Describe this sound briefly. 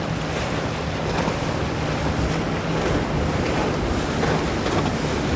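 A Grady-White outboard boat running through choppy inlet water: splashing hull and spray over the sound of waves, with a faint steady engine hum and wind buffeting the microphone.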